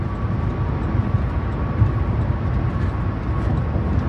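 Steady low rumble of background noise with a faint, thin, steady tone above it.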